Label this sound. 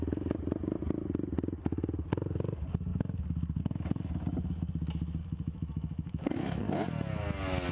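dirt bike engine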